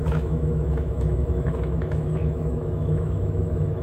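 Steady low rumble of room background noise, with a few faint clicks as a cardboard hair-dye box is handled.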